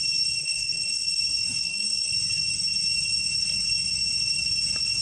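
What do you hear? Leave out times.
A steady, unbroken high-pitched insect drone, cicadas, holding one pitch throughout.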